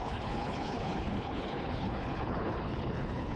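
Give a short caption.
Electric go-kart motor whining, its pitch rising and falling again and again as the kart speeds up and slows down, over a steady rush of tyre and wind noise.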